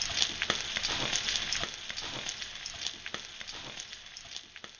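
Food frying in hot oil: a steady sizzle full of crackling pops that fades out gradually.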